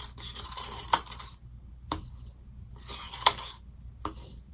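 Wooden craft stick scraping thick acrylic paint out of a paper cup: two stretches of rough scraping, with a few sharp clicks of the stick against the cup.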